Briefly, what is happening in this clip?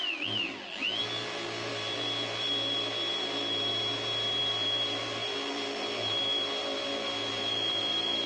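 Small electric motor spinning up with a wavering whine.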